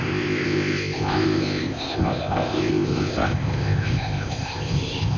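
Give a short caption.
Motocross dirt bike engines running and revving on the track, with people's voices talking and calling over them throughout.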